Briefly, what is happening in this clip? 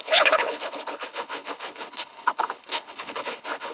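Small paint roller rolling textured Herculiner roll-on bedliner onto a camper panel, a soft rubbing that repeats in an even rhythm of strokes.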